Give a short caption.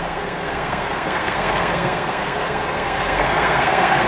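Scania OmniLink CL94UB city bus heard from inside the passenger cabin as it pulls away and gathers speed.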